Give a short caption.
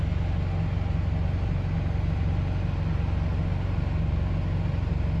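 Steady low engine rumble with a regular throb, heard from inside a running vehicle's cab.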